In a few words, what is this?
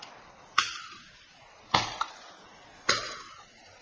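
wood chopping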